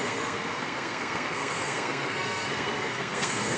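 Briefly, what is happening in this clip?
Loaded freight tank wagons rolling past close by, wheels and bogies clattering on the rails, with brief high-pitched wheel squeals now and then.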